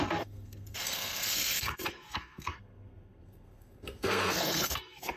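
Quickly cut kitchen sounds of food preparation: short stretches of rushing noise broken by sudden stops, with scattered clicks and knocks of trays, utensils and containers.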